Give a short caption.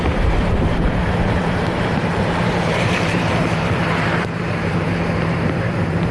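Wind buffeting the microphone over a steady low hum.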